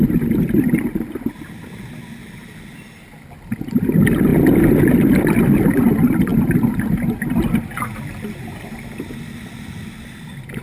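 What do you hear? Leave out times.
Scuba diver's regulator exhaust heard underwater.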